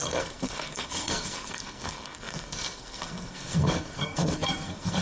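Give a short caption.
Gloved hands rubbing a crumbly flour mixture through a wire-mesh sieve over a glass bowl: irregular rustling and scraping, with a few sharper knocks of the metal sieve against the glass.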